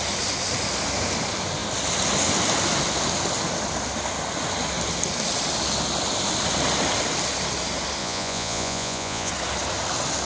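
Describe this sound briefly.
Small waves breaking and washing up a sandy beach in a steady, surging hiss, with wind buffeting the microphone.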